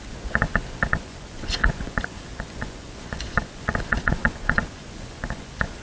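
Clicks and taps of metal climbing gear on the rope as gloved hands handle a rappel device: scattered single clicks, one sharp one about one and a half seconds in, and a quick run of clicks a little past three and a half seconds in.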